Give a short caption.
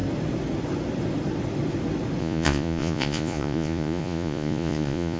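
Steady low cabin roar of a Boeing 777-300ER in flight, the rush of airflow and engines.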